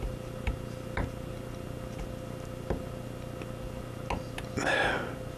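Scattered small sharp clicks, about six over several seconds, as a graver chips slivers of steel out of the background of a maker's mark punch, over a faint steady hum; a brief breathy hiss near the end.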